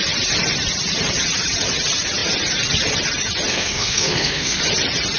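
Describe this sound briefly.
Plasma torch of a portable CNC plasma cutter cutting through metal plate: a steady, loud, high-pitched hiss.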